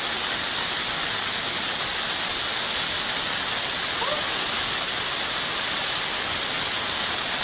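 Heavy hail falling: a dense, steady hiss of countless hailstones striking the ground and surroundings without a break.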